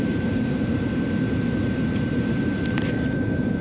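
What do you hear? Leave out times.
Cabin noise of a Boeing 737-700 in flight.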